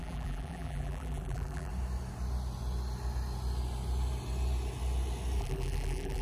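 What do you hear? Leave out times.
A stationary BNSF track geometry train idling.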